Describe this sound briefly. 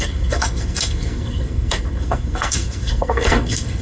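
Scattered light clicks and taps, irregular and a few sharper, of gloved hands handling cables and seating connectors on the main board of an opened DLP projector.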